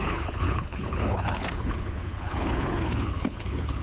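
Honda Transalp motorcycle engine running while being ridden off-road, with a sharp knock about three and a half seconds in.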